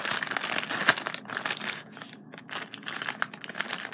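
Plastic zip-top bag crinkling and crackling as it is handled by the zipper, easing off briefly about two seconds in.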